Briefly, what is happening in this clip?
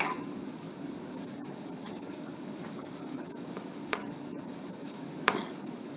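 Wax crayon scribbling on paper over a clipboard, faint, with a few sharp taps.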